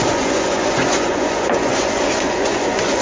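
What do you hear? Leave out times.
A cat pawing and clawing at a window curtain, with a few light clicks.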